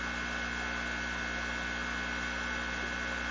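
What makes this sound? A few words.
electrical hum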